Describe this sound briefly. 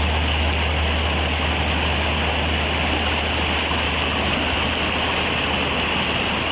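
River water rushing steadily over and around boulders in shallow rapids.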